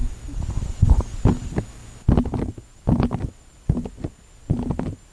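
A string of soft, low thumps at irregular spacing, about one or two a second, over a faint steady high-pitched whine.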